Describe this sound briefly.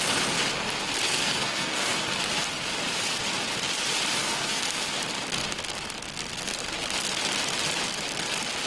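Heavy wind-driven rain pouring down in a severe thunderstorm, a steady hiss.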